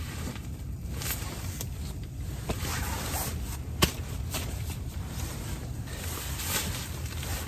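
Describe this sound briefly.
Nylon stuff sacks and down-filled gear rustling and crinkling as they are handled and packed, in irregular short scrapes and swishes. A steady low rumble runs underneath.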